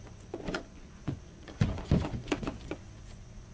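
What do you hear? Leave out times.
A few irregular light knocks and taps, bunched together.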